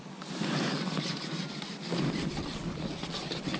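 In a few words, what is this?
wind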